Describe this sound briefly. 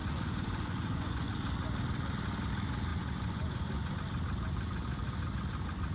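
Engines of small Lister narrow-gauge rail tractors chugging as they run along the track.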